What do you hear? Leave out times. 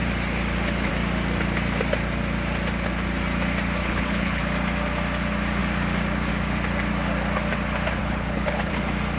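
Engine of a miniature railway Hymek-style locomotive running steadily as it hauls the train.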